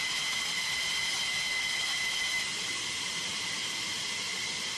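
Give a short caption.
F-15E Strike Eagle's twin turbofan engines running at ground idle: a loud, steady roar under a high, even whine.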